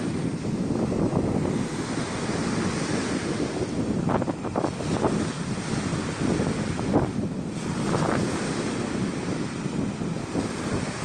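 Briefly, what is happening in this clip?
Small waves breaking and washing up a sandy shore, mixed with wind rumbling on the microphone.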